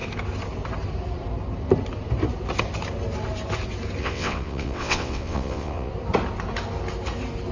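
Sheets of paper rustling as they are handled, shuffled and flipped, with scattered light clicks, over a steady low room hum.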